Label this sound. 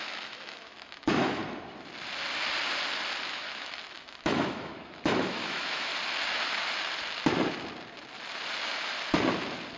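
fireworks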